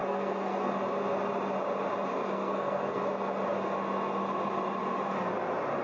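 Large JMT HB200 welding positioner tilting its table: the electric tilt motor and oil-bath gear reducers run with a steady hum and a steady higher whine. The low part of the hum drops out near the end.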